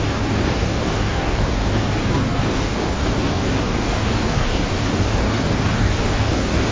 Vinarje, Maribor, Slovenia - corners for one minute
one minute for this corner - Vinarje
24 August 2012